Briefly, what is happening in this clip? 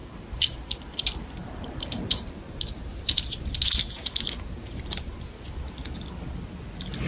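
A few light plastic clicks as small toy pieces are snapped together.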